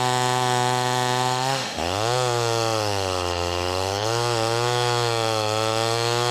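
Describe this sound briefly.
Two-stroke engine of a Homelite Super XL Automatic chainsaw running at high revs as it cuts through a log, its carburettor high-speed needle just adjusted. The pitch dips and wavers under load.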